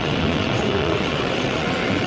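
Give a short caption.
Motor-driven wood lathe running while a hand-held turning chisel cuts into spinning timber: a steady scraping, rasping cut over the machine's running noise.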